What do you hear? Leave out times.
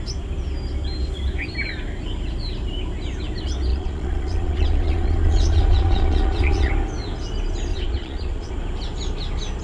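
Many small birds chirping and calling in short, quick notes, scattered throughout, over a thin steady high-pitched tone and a low rumble that comes and goes.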